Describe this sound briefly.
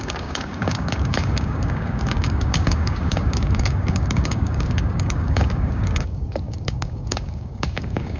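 Open wood campfire crackling, with many irregular sharp snaps and pops.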